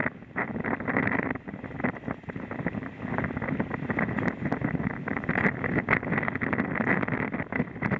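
Storm wind buffeting the microphone on a sailing yacht's deck, rising and falling in gusts, over the rush of breaking sea.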